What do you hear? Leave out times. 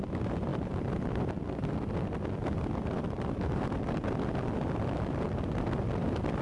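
Caterham Seven race car's engine running hard at racing speed, heard onboard under heavy wind noise on the microphone.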